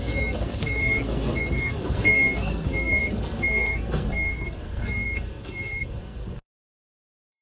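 Tractor-trailer reversing, its reversing alarm beeping at one steady high pitch about one and a half times a second over the deep rumble of the engine. The sound stops abruptly near the end.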